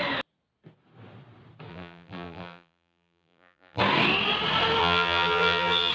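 Small table saw running, its motor and blade giving a steady whine with several tones whose pitch sinks for about a second. The sound then cuts out abruptly to near silence with a few faint knocks for about three and a half seconds, and the saw comes back in suddenly, its pitch rising and then holding steady.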